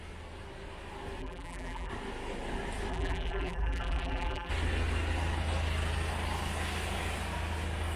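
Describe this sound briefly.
Street traffic.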